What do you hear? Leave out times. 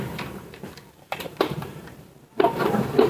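A few faint, short clicks and knocks spread out.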